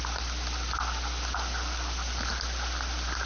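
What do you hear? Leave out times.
Small LEGO Bionicle plastic pieces clicking and ticking as they are handled and fitted together: scattered light clicks.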